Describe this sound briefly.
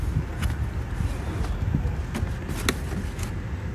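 Shopping cart rolling over a hard store floor: a steady low rumble of the wheels, with a few sharp clicks and rattles.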